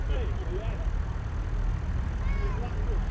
Red Way, York, UK - Farndale Show ... vintage tractor display ...
Farndale Show ... vintage tractor display ... lavalier mics clipped to baseball cap ... all sorts of everything ...